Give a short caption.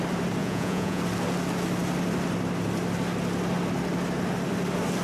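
Sightseeing boat's engine running steadily under way, a constant hum over the rush of water and wind.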